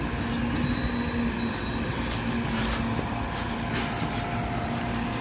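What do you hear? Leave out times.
MAN TGM 26.340 recycling truck's six-cylinder diesel engine running steadily while its side-loader arm lowers, a constant rumble with a steady hum over it.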